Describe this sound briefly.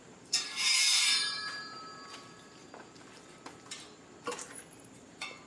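Metal tool-rack rail clanking and rattling as it is picked up off the concrete floor.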